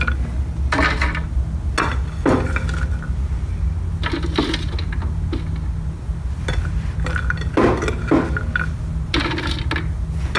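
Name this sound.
food dehydrator tray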